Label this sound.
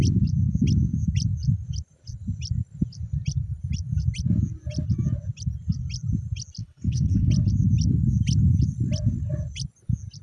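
bird chicks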